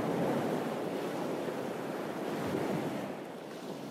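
Small sea waves washing onto a sand and pebble beach: a quiet, steady surf wash without a break, easing slightly near the end.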